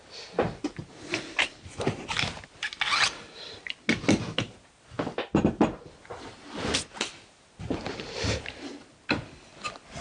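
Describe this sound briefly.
Irregular knocks, clunks and rustling as tools and wooden pieces are picked up and set down on a wooden workbench.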